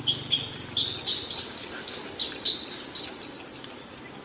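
A small bird chirping: a quick series of short, high-pitched chirps, about three a second, over faint forest background.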